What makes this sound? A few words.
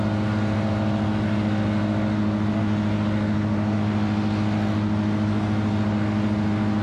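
engine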